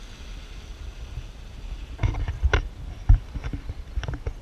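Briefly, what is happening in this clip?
S550 hexacopter's propellers whirring faintly overhead, fading as it climbs away.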